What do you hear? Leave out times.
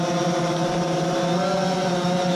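DJI Phantom 4 quadcopter flying overhead, its four propellers giving a steady, many-toned buzz.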